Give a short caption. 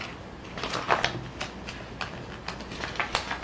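Paper pages of a headset's multilingual instruction booklet rustling and crinkling as they are turned and handled: a string of short, irregular crackles.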